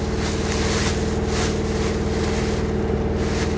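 Plastic packaging bag rustling in short bursts as hands dig through it in a cardboard box, over a steady low hum.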